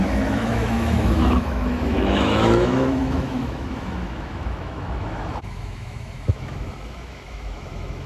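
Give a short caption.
A car engine revving hard and accelerating away.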